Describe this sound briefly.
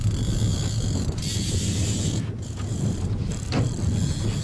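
Accurate Boss Extreme conventional fishing reel being cranked against a hooked striped bass, its gears whirring steadily.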